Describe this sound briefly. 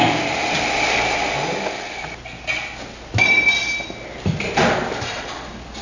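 Woven fabric innerduct and its flat pull tape rustling and scraping as they are handled and knotted.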